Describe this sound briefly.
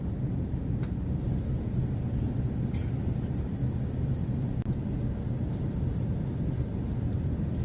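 Steady low rumble of an Airbus A380 airliner at cruise, heard from inside the passenger cabin: engine and airflow noise, with a few faint clicks.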